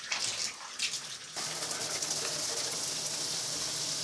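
Overhead rainfall showerhead spraying water in a tiled shower stall. It splashes unevenly at first, then settles into a steady, even hiss from about one and a half seconds in.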